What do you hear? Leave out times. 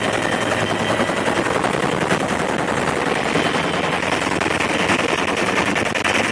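Helicopter engine and rotor running, heard from inside its open-door cabin.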